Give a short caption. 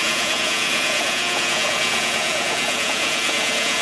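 Belt-driven circular sawmill running: a steady hum and whine from the spinning saw blade and drive belts.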